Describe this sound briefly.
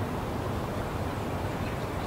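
Steady outdoor ambience with bird calls.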